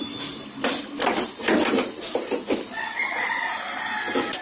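A rooster crowing in the background, once near the start and again about three and a half seconds in, over scattered sharp clicks and knocks of a socket wrench working a rusted bolt that may be seized.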